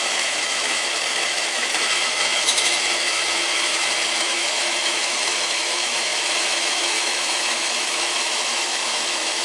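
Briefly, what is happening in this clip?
A battery-powered Thomas & Friends Percy toy engine runs along plastic track, its small electric motor and gears giving a steady whine. Now and then there are short bursts of light plastic clicking and clatter from the engine and the loader set.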